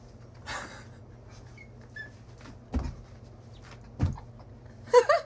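A few dull low thumps about a second apart over a steady low hum, with a short vocal sound just before the end.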